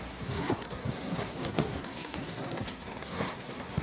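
Footsteps of a man walking on a paved courtyard, a run of hard shoe strikes a few a second over faint background hiss.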